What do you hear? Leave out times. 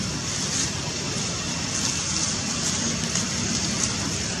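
Steady outdoor background noise: a low, even rumble with a faint high, steady whine above it.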